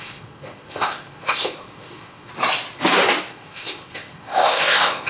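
Metal clunks and scrapes as a Yamaha Jog scooter is manhandled off a workshop stand onto its kickstand. There are several short knocks, and the loudest is a longer scrape about four and a half seconds in.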